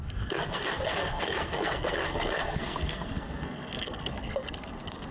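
Boots wading through a shallow stream: a quick run of sloshing splashes for about two seconds, then the steady trickle of the stream's water.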